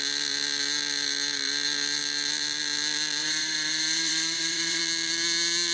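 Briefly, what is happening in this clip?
Small glow-plug engine of a radio-controlled model plane running steadily at low revs.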